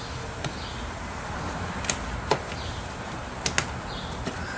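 A flat screwdriver prying at the plastic cowl trim and its seal strip below the windshield, giving several sharp plastic clicks, two of them close together a little before four seconds in, over a steady low hum.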